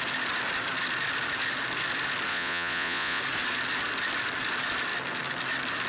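Hyundai rally car driven on a stage, heard from inside the stripped cabin: the engine running hard under load, mixed with dense road and wind noise. The sound is very loud and steady.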